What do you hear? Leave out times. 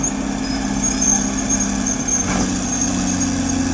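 Caterpillar D6R XL crawler bulldozer's diesel engine running under load as the machine works the dirt, with occasional clanks.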